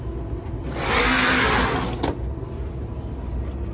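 Window blind being drawn shut: a sliding noise about a second and a half long, ending in a click.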